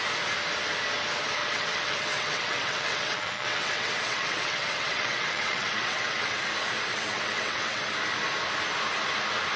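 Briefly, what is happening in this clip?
Plastic-film flexographic printing press and bag-making machinery running: a loud, steady mechanical hiss with a faint high whine held under it.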